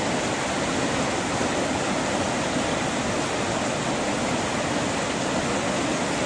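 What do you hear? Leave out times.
Fast-flowing river rushing, a steady, even flow of water without a break.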